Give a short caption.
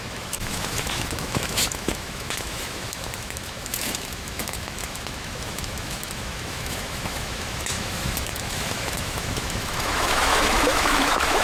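Light rain patter with scattered ticks.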